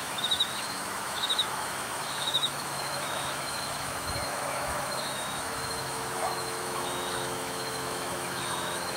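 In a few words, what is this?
insect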